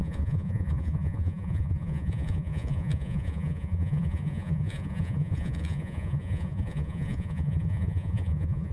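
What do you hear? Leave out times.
Wind buffeting the camera's microphone during a fast descent on a loose gravel road: a loud, steady, deep rumble, with the crunch and rattle of tyres over gravel.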